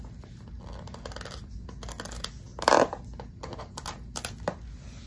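Plastic packaging being worked open by hand, crinkling and scratching, with one louder burst about two and a half seconds in and a few sharp clicks near the end.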